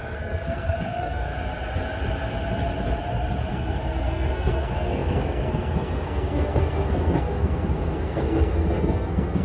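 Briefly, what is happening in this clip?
JR East E233-5000 series electric train accelerating away from the platform: the electric whine of its traction motors and inverters rises in pitch over the rumble of the wheels on the rails, growing louder as it gathers speed.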